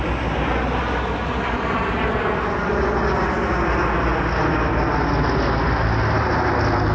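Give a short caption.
Military turboprop transport aircraft passing overhead.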